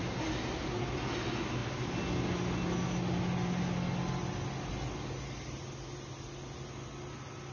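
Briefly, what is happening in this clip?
EMAG VL-3 inverted CNC lathe running: a steady machine hum.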